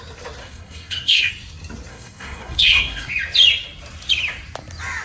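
Budgerigars chirping: a string of short, sharp calls that each sweep down in pitch, about one a second, the loudest from about halfway through.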